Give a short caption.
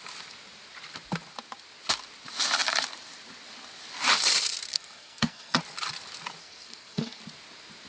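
Wet concrete sliding and slopping out of a tipped plastic bucket into a wooden form.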